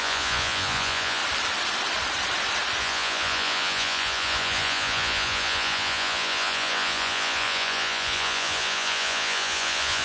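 A heavy hailstorm downpour of rain and hail, a steady dense rush of falling water and ice on the ground and roofs.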